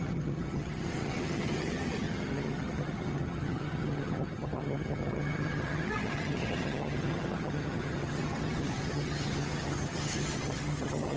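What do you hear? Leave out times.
Road traffic heard while riding along a city street, with a heavy low rumble of wind buffeting the microphone throughout.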